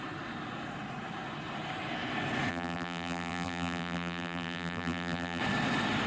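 Aircraft engine running steadily with a thin high whine, getting louder about two seconds in.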